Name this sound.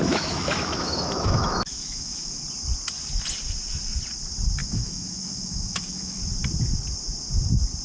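insects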